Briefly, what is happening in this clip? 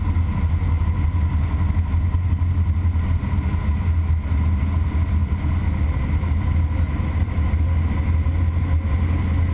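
Engine and propeller of an American Champion light aircraft droning steadily in cruise, heard inside the cabin.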